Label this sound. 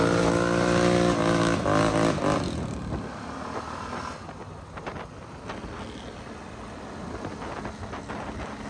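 ATV engine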